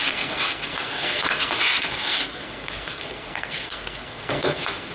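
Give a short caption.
A sheet of A4 paper being folded by hand on a tabletop: irregular rustling and sliding, with short sharp crackles as each fold is pressed flat with the fingers.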